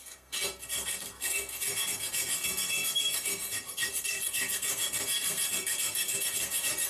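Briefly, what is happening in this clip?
Flat hand file rasping in quick, even back-and-forth strokes along the edge of a chiselled slot in steel plate, taking down the burr so a rivet can pass.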